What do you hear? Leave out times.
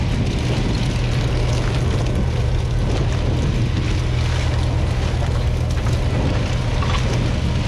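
Kubota M7-153's 6.1-litre four-cylinder diesel engine running steadily at a constant pitch.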